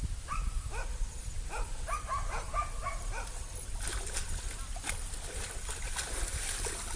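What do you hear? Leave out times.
A dog yipping and whimpering in quick runs of short, high-pitched calls, over a steady low rumble.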